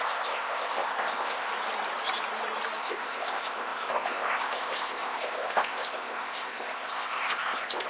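Flowing water, like a babbling stream, with many small splashes and ticks through the steady rush.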